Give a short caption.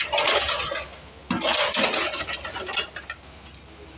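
Orange plastic fish crates being handled and stacked, clattering and knocking against each other in several bursts over a steady low hum.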